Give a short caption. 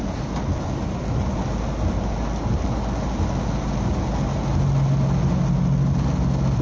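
Heavy rain on a car's roof and windscreen, heard from inside the moving car, with a steady noise of tyres on the wet road.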